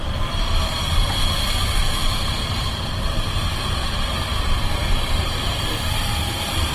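Angle grinder with an abrasive cutting disc grinding into metal: a steady high-pitched grinding whine. The whine strengthens about half a second in, then holds.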